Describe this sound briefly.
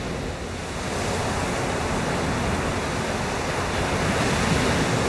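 Sea surf breaking and washing on the beach, with strong wind rushing over the microphone.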